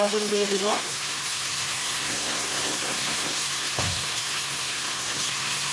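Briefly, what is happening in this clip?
Sliced tomatoes and onions frying in oil in a pan, a steady sizzle.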